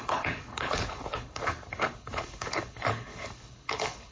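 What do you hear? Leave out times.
Small T5 Torx screwdriver turning out a laptop's bottom-case screws: a run of light, irregular clicks and taps as the bit works the screw heads and tool and fingers touch the case.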